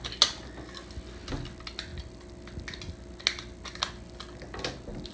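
Small plastic Best-Lock building bricks being handled, pressed together and set down on a table: irregular sharp clicks and light knocks, the loudest about half a second in.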